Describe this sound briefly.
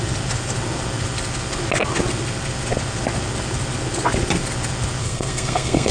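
A few light taps and clicks of a paintbrush working a thin black paint wash into a cast hydrocal plaster rock wall.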